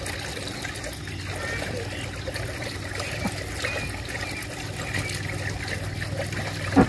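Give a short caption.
Pool water gently trickling and lapping over a steady low hum.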